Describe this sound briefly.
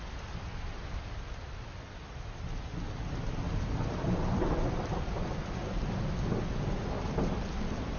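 Heavy monsoon rain falling steadily on grass, mud and puddles, with thunder rumbling.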